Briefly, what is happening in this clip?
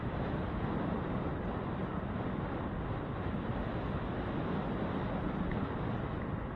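Wind buffeting a handlebar-mounted camera's microphone on a moving bicycle, with road noise from the tyres. It is a steady rushing noise, broken by a couple of short knocks.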